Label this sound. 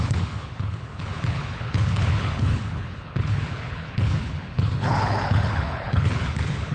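basketball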